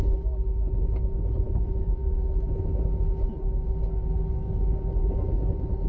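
Cabin noise of an Airbus A319 taxiing, heard from a window seat over the wing: a steady low rumble with a constant hum from the engines at low taxi thrust, and a couple of faint clicks about a second in.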